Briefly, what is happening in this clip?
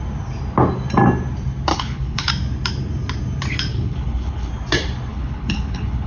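A metal fork and spoon clink and scrape against ceramic bowls as a mash is stirred and scraped from one bowl into another.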